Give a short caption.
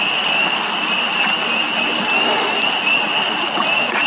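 A chorus of frogs trilling steadily and without a break.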